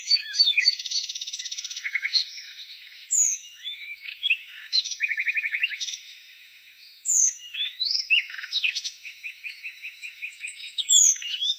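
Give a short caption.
Songbirds singing: a continuous stream of chirps, rapid trills and short slurred whistles.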